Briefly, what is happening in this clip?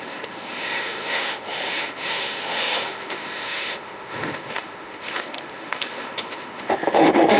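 Steel hand file rasping hardened drips of epoxy off a fibreglass-and-epoxy boat hull, in runs of fast back-and-forth strokes with quieter scraping between runs.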